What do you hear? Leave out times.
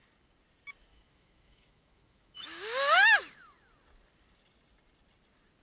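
Electric motor of a Multiplex FunJet Ultra pusher jet briefly throttled up and cut.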